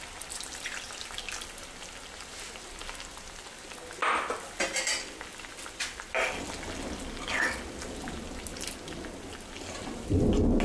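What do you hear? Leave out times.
Steel ladle stirring a coconut-milk stew in a steel kadai, tapping and clicking against the pan now and then.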